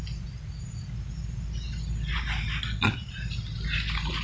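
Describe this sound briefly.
Footsteps and rustling through wet undergrowth and leaf litter.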